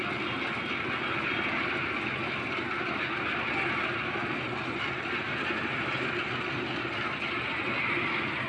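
Concrete mixer running steadily, its engine and turning drum making a continuous mechanical noise.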